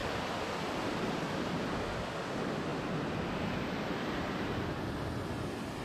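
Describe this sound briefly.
Mountain torrent rushing as steady loud water noise, with wind buffeting the microphone.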